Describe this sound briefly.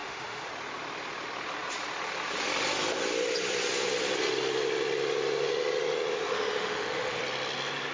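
City transit bus engine running as the bus pulls away and passes close by.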